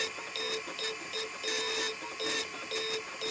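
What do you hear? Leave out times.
Computer-controlled engraving machine engraving initials into a pendant, its motors running in a rapid stop-start pattern as the cutter traces the letters.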